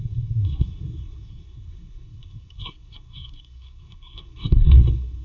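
A great tit's feet and body bumping and scratching on a wooden nest box: light scattered clicks and scrapes, with a heavy low thud about four and a half seconds in.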